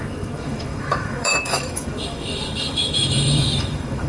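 Steel spoon clinking against a glass mixing bowl several times about a second in, followed by a high, steady squeal for nearly two seconds as the flour is stirred.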